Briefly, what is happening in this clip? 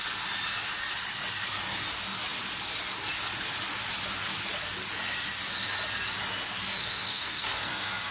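Water jets hissing steadily from a row of spray nozzles onto an LED high bay light fitting in a waterproof spray test, with a low steady hum underneath.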